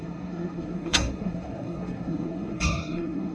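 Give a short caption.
DeWalt 788 scroll saw at work.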